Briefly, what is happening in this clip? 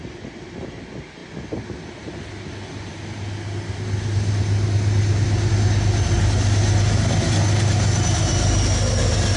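Metro-North commuter train pulling out: coaches rolling past with wheels clicking over rail joints.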